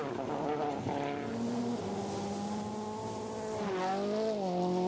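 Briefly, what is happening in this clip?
Rally cars on a gravel special stage passing one after another, engines revving hard through the gears. The pitch climbs and drops with each shift, over and over.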